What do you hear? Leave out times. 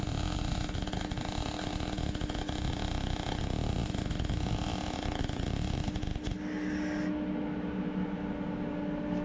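MIG welding arc from a Parweld XTM 211Di inverter welder, crackling steadily as a bead is laid at raised amperage for deeper penetration. Two brief arc strikes come first.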